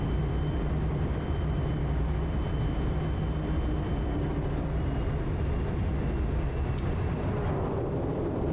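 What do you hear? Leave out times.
A Quest Kodiak's single PT6A turboprop engine and propeller running steadily through the landing flare, touchdown and rollout on a grass mountain airstrip.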